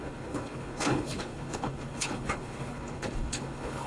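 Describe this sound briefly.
Scattered light clicks and taps from handling wiring and parts inside a fire alarm control panel, over a steady low hum.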